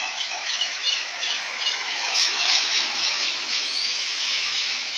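Steady hiss of heavy rain.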